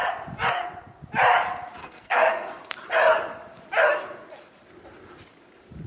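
Beagles baying while running a rabbit in snow: about six full-voiced bays in quick succession over the first four seconds, each falling slightly in pitch, then they die away.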